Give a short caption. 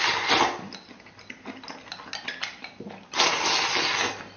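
Chopsticks clicking and scraping against a ceramic bowl as rice is shoveled into the mouth.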